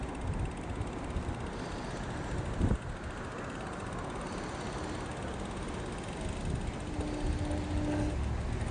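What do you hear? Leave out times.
Riding noise from a bicycle ride picked up by a camera on the rider.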